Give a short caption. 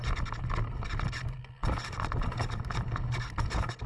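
Onboard sound of a downhill mountain bike descending a rough dirt trail: continuous wind buffeting on the handlebar camera's microphone with the bike rattling and clattering over bumps.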